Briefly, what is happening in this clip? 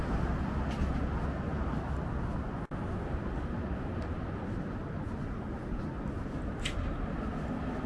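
Road traffic on a busy city avenue: vehicles passing with a continuous rush of engines and tyres.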